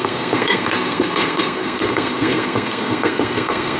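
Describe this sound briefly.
Chopped onions and spice powders frying in oil in a stainless steel wok, sizzling steadily, with irregular clicks and scrapes as a wooden spatula stirs against the pan. The masala is being fried until it gives off its fragrance.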